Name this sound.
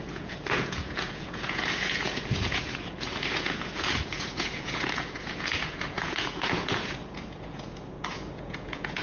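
plastic bag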